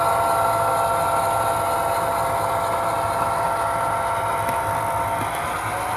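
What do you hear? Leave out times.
Model diesel locomotive's sound system.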